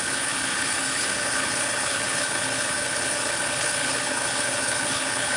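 Steady high electrical buzz of a Tesla coil driving a krypton plasma discharge through an evacuated glass bottle, with a constant whine-like tone.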